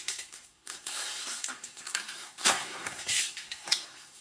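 Cardboard box being forced open by hand: rustling, tearing and scraping of the packaging, with several sharp knocks, the loudest a little under three seconds in.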